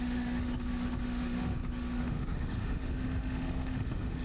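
A vehicle engine running at a steady pitch, with wind noise on the microphone.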